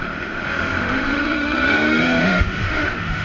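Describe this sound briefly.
Honda MX2-class motocross bike engine under race riding, heard from a helmet-mounted camera. The engine pitch climbs and drops again and again as the rider accelerates, shifts gear and backs off into corners.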